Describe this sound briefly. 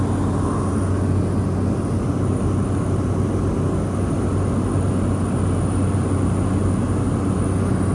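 Steady drone of a propeller airliner's engine and propeller.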